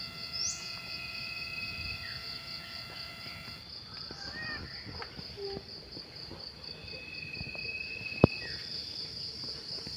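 Insects trilling steadily in a high, pulsing chorus, with a few brief bird chirps and a single sharp click about eight seconds in.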